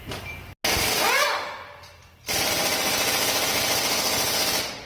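Impact wrench hammering on bolts on top of a Scania 124 diesel engine block as it is taken apart. There is a short burst about a second in, then a steady rattling run of about two seconds.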